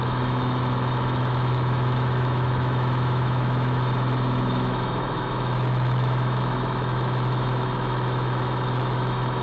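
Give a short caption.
Aircraft engine during takeoff.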